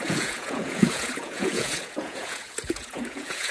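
Water sloshing and splashing irregularly in a shallow, rocky creek, with wind buffeting the microphone.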